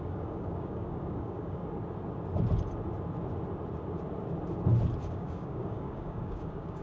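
Steady road and tyre noise of a 2024 Renault Grand Koleos hybrid on the move, heard from inside the cabin, with two brief low thumps about two and a half and four and a half seconds in.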